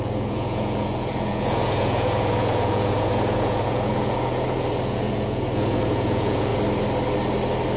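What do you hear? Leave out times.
MTD lawn tractor's engine running steadily, on its first run after sitting through the winter.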